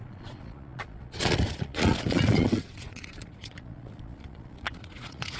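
Plastic bag wrapping a new strut assembly crinkling as it is handled, in loud rustling bursts about a second in, again from one and a half to two and a half seconds in, and once more near the end.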